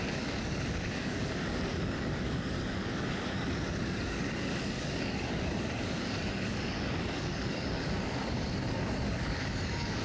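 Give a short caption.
Boeing 777 twin turbofan engines at take-off power: a steady, loud jet roar throughout.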